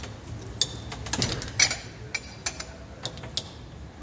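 Irregular sharp metal clicks and clinks, about a dozen, from a motorcycle front fork being handled in a steel fork-service jig as its loosened cap is freed and the tube slid up; the loudest clink comes a little under two seconds in.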